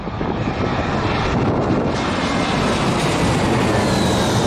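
Twin-engine jet airliner on final approach with its landing gear down, passing low overhead. The engine noise swells over the first couple of seconds into a loud, steady rush. Near the end a high whine slides down in pitch as the jet goes over.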